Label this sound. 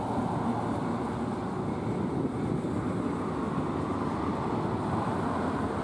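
traffic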